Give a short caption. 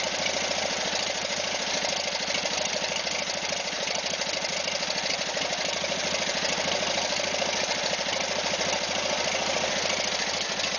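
An engine running steadily at idle, with no change in speed or load.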